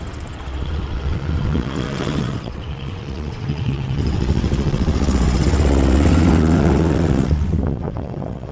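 Engine of a decorated small dump truck pulling away and driving close past. It grows louder to a peak about six seconds in, then fades.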